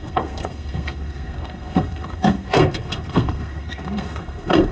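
Plastic door card of a 2004 Astro van being worked loose with a pry bar: about six irregular sharp clicks and knocks, the loudest around two and a half seconds in and again near the end.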